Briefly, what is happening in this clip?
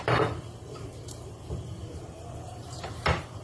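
A few short knocks and clatters of kitchen items set down and handled on a countertop.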